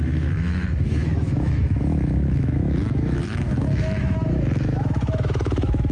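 Motocross dirt bike engines revving, rising and falling in pitch, with one bike running close by near the end.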